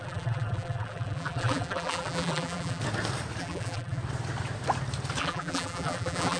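Footsteps crunching and snapping dry palm fronds and leaf litter: irregular crackles that start about one and a half seconds in and grow denser near the end.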